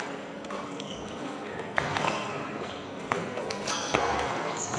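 Rubber-soled shoes squeaking on a wooden sports-hall floor in short high chirps as dodgeball players dash and stop, over shouting voices, with a thud about two seconds in.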